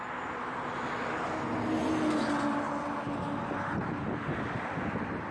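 Road traffic going by, a loud steady rush of tyres and engines with an engine hum standing out in the middle. A man's voice starts right at the end.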